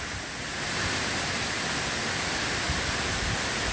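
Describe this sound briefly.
Wind buffeting the microphone.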